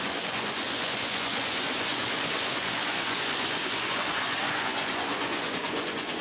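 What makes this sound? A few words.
steam locomotive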